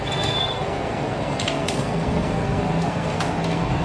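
Steady background hum and low rumble of the room, with a few faint computer mouse clicks.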